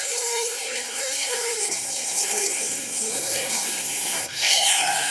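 Dremel rotary tool running with a high motor whine. Its pitch slides down, then wavers up and down several times as the speed changes. It drops out briefly about four and a half seconds in and spins straight back up to a high pitch.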